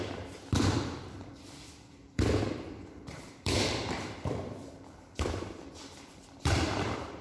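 Volleyball being struck again and again in a rally: seven sharp slaps of hands and forearms on the ball at uneven gaps of one to two seconds, each echoing in a large hall.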